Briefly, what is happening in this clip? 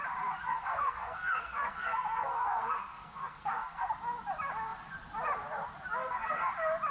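A pack of hounds baying on a deer chase: many overlapping voices calling continuously.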